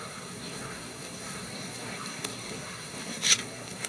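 A knife cutting the beard off a wild turkey: faint handling, then two short scraping cuts, about three and a half seconds in and near the end.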